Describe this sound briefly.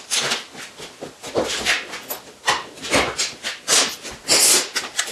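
Irregular clicks, knocks and rubbing from hand work on a small ATV: plastic body panels and their fasteners being handled as the fenders and tank cover are taken off.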